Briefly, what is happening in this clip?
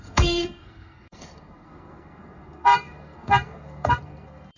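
Toyota car horns sounded one car after another: a run of short toots.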